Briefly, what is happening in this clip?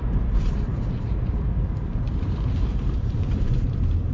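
Ford Mustang GT's 5.0-litre V8 and road noise heard from inside the cabin while driving.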